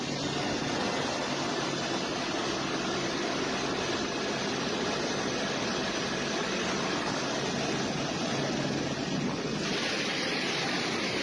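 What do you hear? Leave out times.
Loud, steady noise of a military transport jet's turbofan engines running close by, mixed with wind buffeting the microphone.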